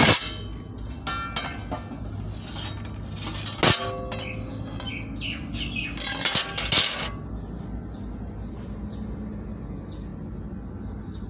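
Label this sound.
brake discs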